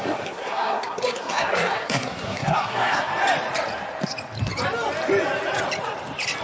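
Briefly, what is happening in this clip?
A volleyball being struck during a rally: several short, sharp hits of hands on the ball, over voices and chatter in the hall.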